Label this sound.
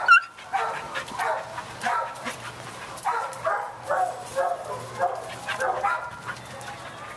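dog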